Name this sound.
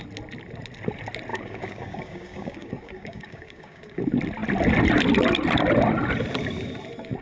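scuba bubbles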